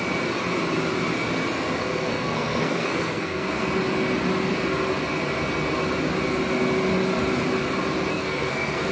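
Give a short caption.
Workhorse upright vacuum cleaner running steadily as it is pushed back and forth over carpet, a continuous motor whine over the rush of air with slight swells in loudness.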